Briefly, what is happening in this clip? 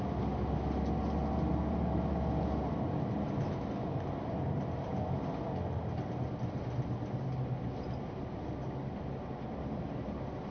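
The Caterpillar C9 ACERT diesel engine of a 2004 Neoplan AN459 articulated bus running, heard from a rear seat inside the bus.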